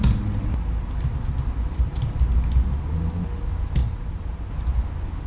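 Computer keyboard keystrokes: faint, irregular key clicks, with a louder one near the start and another about three and a half seconds in.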